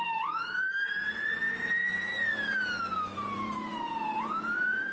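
Fire engine siren wailing. Its single tone sweeps slowly down, jumps quickly back up, climbs a little, then sweeps slowly down again, in about a four-second cycle.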